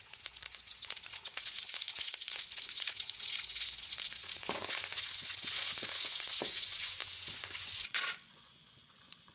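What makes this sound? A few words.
frying oil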